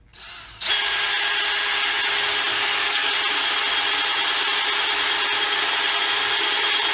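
Cordless DeWalt 20-volt drill/driver running at a steady speed with a steady whine, its brad-point bit boring a dowel hole into a wooden board through a doweling jig's guide bushing. It starts about half a second in, after a few faint clicks.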